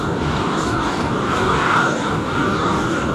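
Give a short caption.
Propane weed torch burning at full blast, a loud steady rushing of the flame.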